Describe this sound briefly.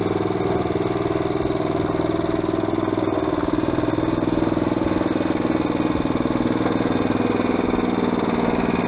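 Small Honda petrol engine of a radio-controlled lawn mower running steadily, fading as the mower drives away and growing louder again as it comes back.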